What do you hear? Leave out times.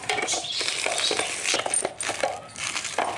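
Hand-operated vegetable chopper with a steel bowl being worked, its blades rattling and clattering against the metal as they chop onion, green chillies, garlic and ginger.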